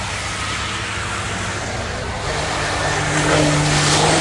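RC jet boat running at speed on pool water: a steady hiss of churned water and spray, with the low hum of its drive coming in and getting louder about halfway through as it sweeps round in a turn.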